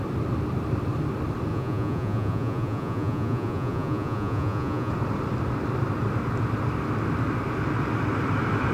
Daytime recording of the Springdale Rd Bridge. Mic facing East (away from road). I was surprised how busy it was at this time of day. I also didn't notice the humming pitch until I listened back.
Texas, United States of America, 4 November, 12:30